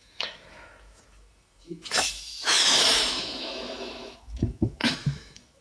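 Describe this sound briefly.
Close handling noise of latex party balloons being moved about. There is a click.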